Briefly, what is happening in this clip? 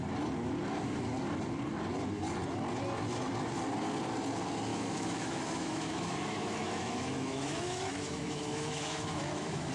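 A field of stock cars, unmodified production cars over 1800 cc, with their engines running and revving together, the pitch wavering up and down throughout.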